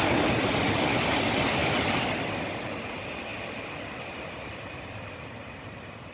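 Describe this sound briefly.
E3-series Tsubasa Shinkansen running through the station without stopping.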